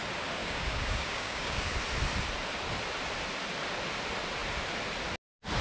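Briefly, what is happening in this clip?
Partly ice-bound mountain waterfall, a steady rush of falling water.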